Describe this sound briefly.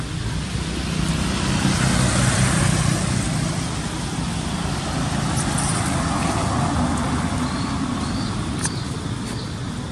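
A motor vehicle's engine running close by.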